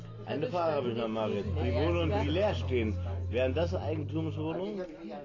Sailors Inn
Aus der Serie "Immobilien & Verbrechen". Schnaps, Gespräche und Post vom Investor.
Keywords: Gentrifizierung, St. Pauli, Köhler & von Bargen, NoBNQ - Kein Bernhard Nocht Quartier
Hamburg, Germany